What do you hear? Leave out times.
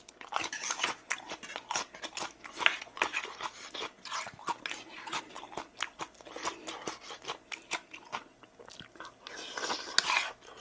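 Close-miked eating: a man chewing and slurping mouthfuls of kimchi ramen with rice and crunching on onion kimchi, with many small mouth clicks and a few longer slurps.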